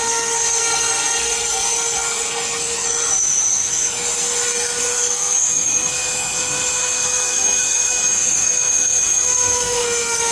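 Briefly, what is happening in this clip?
Router spindle of an MPCNC running steadily with a 1/4-inch end mill milling a pocket in iroko hardwood. Its whine sags slightly in pitch a few times as the cutter moves through the wood.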